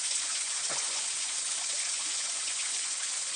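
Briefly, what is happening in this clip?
Small waterfall spilling over rock into a shallow stream pool, a steady rush of falling and splashing water.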